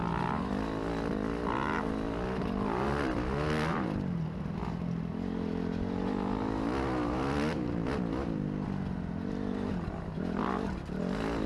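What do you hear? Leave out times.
Dirt bike engine heard from a helmet-mounted camera, revving up and down over and over as the throttle opens and closes through the track's jumps and turns.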